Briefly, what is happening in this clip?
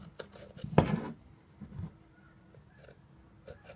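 Knife blade scraping and cutting through masking tape along the edge of a metal thermostat housing: intermittent scratches and small clicks.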